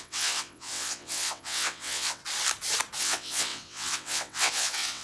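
A paintbrush stroking polyurethane onto a rusty metal milk can: faint, short brushing strokes repeating about three times a second.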